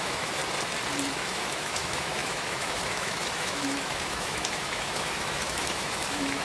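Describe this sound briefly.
Shallow stream running over gravel, a steady rush of water with fine splashing.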